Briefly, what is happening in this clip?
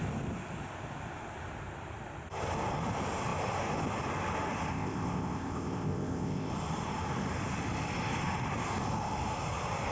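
Qantas Boeing 737-800's twin jet engines at takeoff thrust as the airliner rolls down the runway.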